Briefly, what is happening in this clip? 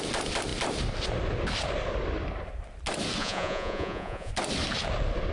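AR-15 pistol with a 10¼-inch barrel firing semi-automatic.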